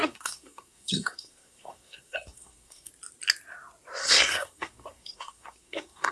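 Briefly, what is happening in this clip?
Close-miked eating of kimchi sujebi (hand-torn dough soup in spicy kimchi broth): wet chewing and mouth sounds with crisp crunches of kimchi, broken by louder slurps of spoonfuls of broth and dough.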